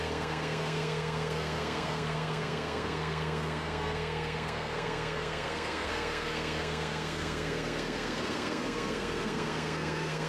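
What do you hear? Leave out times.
A steady mechanical hum: a constant low drone with held tones, like a running engine or machine.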